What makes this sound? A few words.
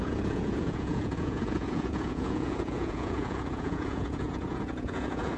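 vehicle engine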